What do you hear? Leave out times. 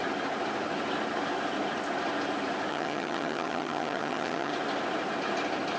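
A steady mechanical drone, like an idling engine, with several held tones, unchanging throughout; a few faint high ticks sound over it.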